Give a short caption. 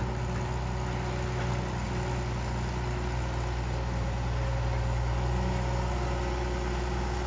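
Kobelco excavator's diesel engine running steadily as it digs canal mud.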